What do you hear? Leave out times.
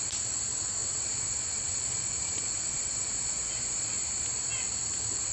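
A steady, high insect chorus in summer woodland, with a lower call repeating in short spells. A handful of sharp single pops, like wood crackling in a campfire, are scattered through it.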